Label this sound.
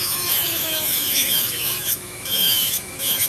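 rotary tool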